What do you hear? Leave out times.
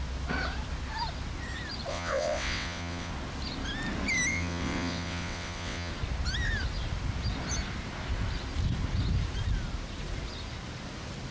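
Young kittens mewing: short, high calls that rise and fall, scattered throughout at irregular intervals.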